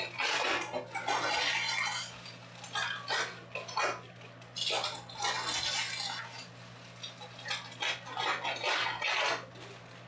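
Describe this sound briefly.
Foil trading-card pack wrappers crinkling and cards being handled, in quick irregular bursts with small clicks.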